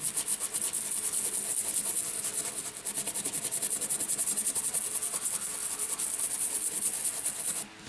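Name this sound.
brush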